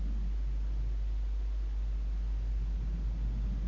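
A pause in the talk with no distinct event: only a steady low hum and a faint background hiss on the recording.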